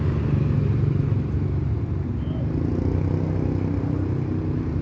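A small engine idling steadily, with a motor scooter riding past near the start.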